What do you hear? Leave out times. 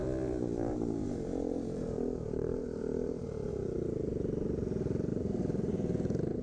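Small motorcycle engine running and revving as it is ridden.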